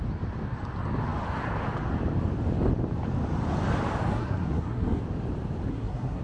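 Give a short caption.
Steady road rumble and wind noise of a car driving along a road.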